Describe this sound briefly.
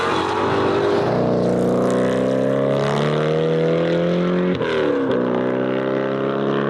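Car engines revving and accelerating away one after another, their pitch climbing and falling back repeatedly through the stretch.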